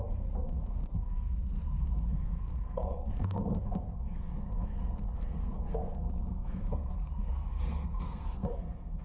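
Wind rumbling over the microphone of a camera carried on a moving off-road bicycle, with the bike rattling in irregular short knocks over rough ground and a brief hiss about eight seconds in.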